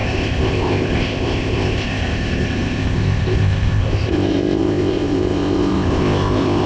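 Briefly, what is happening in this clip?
Dirt bike engine, heard on board, revving up and dropping back again and again as the bike accelerates, shifts and slows along a motocross track.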